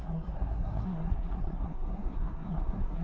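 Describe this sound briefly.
Solaris Urbino 12 city bus on the move: a steady low drone from its engine and drivetrain, with frequent short creaks and rattles from the bus body and fittings.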